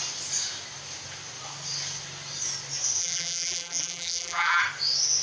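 Hill myna giving scattered short, high chirps and whistles, with a louder harsh call about four and a half seconds in followed by a quick whistle. A faint steady low hum runs underneath.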